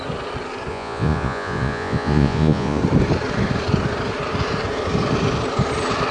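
Three-cylinder LNER A1 Pacific steam locomotive 60163 Tornado approaching at speed, its exhaust and running noise growing steadily louder.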